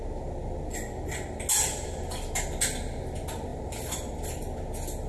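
A few small metallic clicks and scrapes from a shower valve being fitted back onto its wall stem by hand, the sharpest about one and a half seconds in, over a steady low hum.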